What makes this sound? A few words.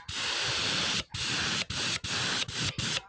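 spray gun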